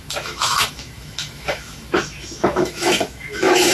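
Foil wrapper of a small chocolate truffle crinkling as it is handled and opened: short, irregular crackles and rustles, the loudest near the end.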